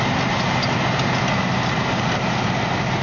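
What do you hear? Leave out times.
Caterpillar D10N crawler dozer and Cat 631E wheel tractor scraper engines running hard and steady as the dozer push-loads the scraper, a loud, unbroken heavy diesel drone. Both machines are under heavy load.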